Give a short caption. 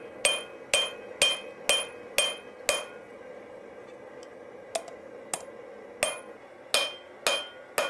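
Hand hammer striking red-hot leaf-spring steel on the edge of an anvil, forging down the blade to form an integral bolster.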